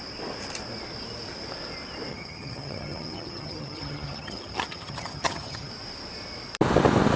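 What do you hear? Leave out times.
A steady, unbroken high-pitched insect trill with a few faint clicks.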